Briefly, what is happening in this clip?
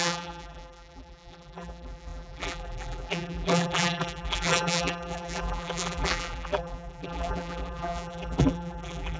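Irregular knocks, thuds and scraping from a large cardboard box being handled on a glass-topped table while its plastic packing straps are cut.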